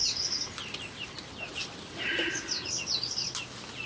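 Birds chirping in many short high notes, with one brief clucking call about two and a half seconds in, like a hen's. A few sharp clicks stand out near the start and near the end.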